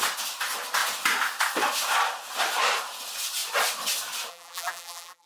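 A rapid, irregular series of loud, sharp animal calls that cuts off suddenly near the end.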